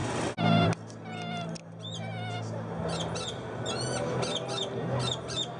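Rainbow lorikeets calling: many short, wavering, high-pitched screeches and chatters in quick succession over a steady low hum. A brief loud rustling noise comes just before the calls start, about a second in.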